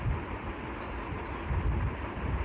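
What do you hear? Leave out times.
Steady background rumble and hiss, strongest in the low end and flickering in level, with a faint steady hum.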